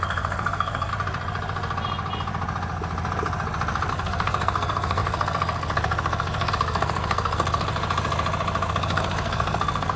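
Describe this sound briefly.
Small single-cylinder engine of a mini tractor / power tiller running steadily at an even speed.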